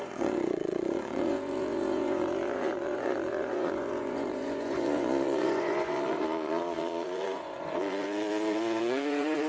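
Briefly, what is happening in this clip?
Dirt bike engine running as it is ridden, its revs rising and falling again and again with the throttle.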